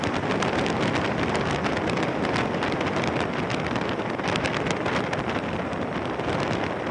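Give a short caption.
Strong wind rushing over the microphone of a phone carried on a moving motorcycle, over the steady road and engine noise of the ride.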